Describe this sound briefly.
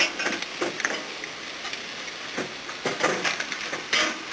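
Metal grill tongs clicking and scraping against a charcoal grill's grate and aluminium foil while turning roasting tomatoes and chiles, over a steady hiss.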